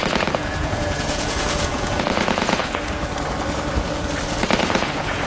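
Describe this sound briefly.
Bursts of automatic gunfire.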